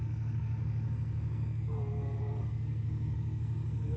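An engine running steadily with a loud, even low hum. A short pitched sound, like a brief vocal sound, comes about two seconds in.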